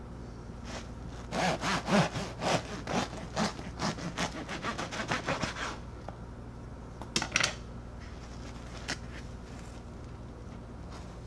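A knife sawing through the crust of a freshly baked loaf, quick back-and-forth strokes for about four seconds. A brief crackle follows a little later.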